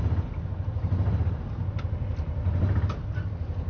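Gasoline utility vehicle's engine idling with a steady low hum, with a few faint clicks about halfway through.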